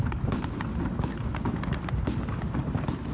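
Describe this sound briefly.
Fireworks display.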